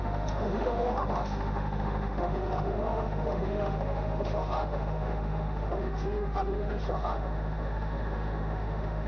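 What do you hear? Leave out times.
A moving road vehicle's engine and road noise make a steady low drone that holds level throughout.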